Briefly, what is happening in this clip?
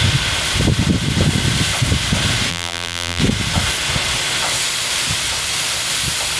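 Л-class steam locomotive standing with steam up, hissing steadily.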